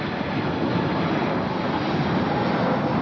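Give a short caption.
Airliner engine noise: a steady rushing sound with a faint steady whine in it, holding level throughout.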